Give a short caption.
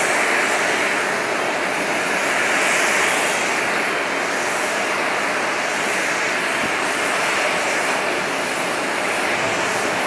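Jet airliner engine noise, a steady rush from a twin-jet climbing away.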